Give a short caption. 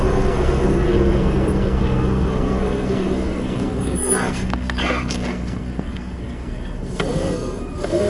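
Whine of a 72 V, 3000 W electric motor and its drivetrain on a converted Razor MX650 pit bike under way.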